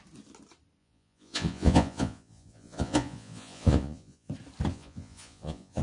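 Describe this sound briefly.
Handling noise from a fleece-lined men's thermal snow boot: rustling and rubbing of the padded cuff and lining under the hands, with a string of irregular knocks and thumps as the boot is turned and moved.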